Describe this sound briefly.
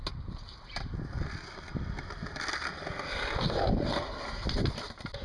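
Skateboard wheels rolling over concrete with a continuous rumble, broken by several sharp clacks of the board.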